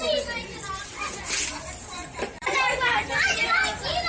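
Children playing: excited, unworded voices and shouts of a small child and adults.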